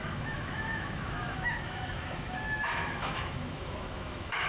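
Chickens clucking faintly in the background, with two sharp knocks, the louder one near the end.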